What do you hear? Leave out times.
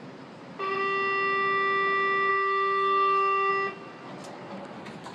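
Metro train's door-closing warning tone.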